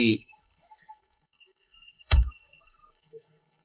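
One sharp, loud click from a computer keyboard as a key is struck, about two seconds in.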